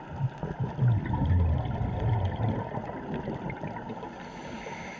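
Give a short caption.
Scuba diver breathing through a regulator underwater.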